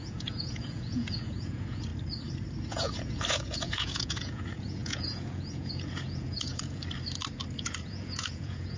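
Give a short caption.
Crisp, hollow pani puri shells being bitten and chewed: scattered sharp crunches over a steady low hum.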